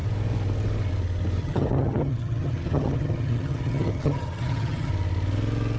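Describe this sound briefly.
Big adventure motorcycle's engine running steadily while riding, with a few short thumps along the way.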